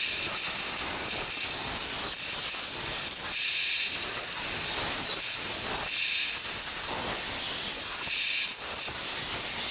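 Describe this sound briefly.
Bandsaw running and cutting through a laminated wood paddle blank, a steady rushing noise.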